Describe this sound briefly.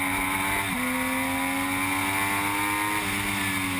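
Onboard sound of a Triumph Daytona 675 sport bike's engine at race pace.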